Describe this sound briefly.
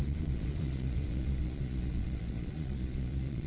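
Steady low cabin rumble of a Boeing 737 airliner taxiing after landing, with its jet engines running and its wheels rolling on the taxiway.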